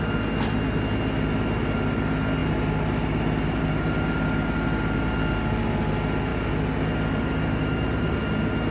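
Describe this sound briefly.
Diesel engine of an LS compact tractor running at a steady speed while the tractor's backhoe digs out tree roots.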